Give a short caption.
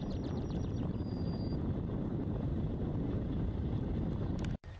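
Wind buffeting the camera microphone.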